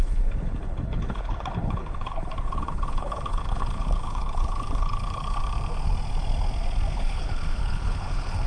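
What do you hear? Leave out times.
Muffled, steady low rumble of underwater noise picked up by a submerged camera, with a faint steady whine running through it and a few small clicks.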